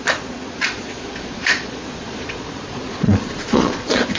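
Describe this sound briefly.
Wooden matches rattling and clicking in a cardboard matchbox as they are taken out: a string of sharp, separate ticks.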